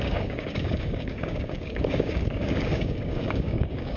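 Mountain bike descending a rough dirt trail at speed: wind rushing over a helmet-mounted camera's microphone, with the tyres rumbling over dirt and rocks and frequent sharp rattles and knocks from the bike over bumps.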